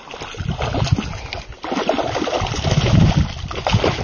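Hooked fish thrashing and splashing at the surface in shallow, weedy water as it is reeled toward the shore, in irregular splashes, loudest about three seconds in.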